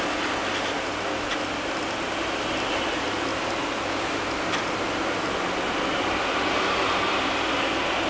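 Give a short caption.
Steady room hum and hiss, as of a ventilation fan.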